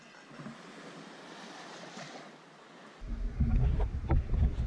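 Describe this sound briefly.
Small waves lapping on a sandy lake shore, a soft steady wash.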